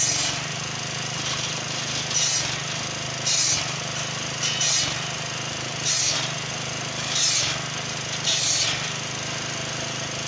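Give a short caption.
Petrol-engine-driven circular saw with a carbide-tipped blade, its small engine running steadily while acacia logs are cross-cut into firewood rounds. Each cut is a short, harsh burst as the blade bites through the wood.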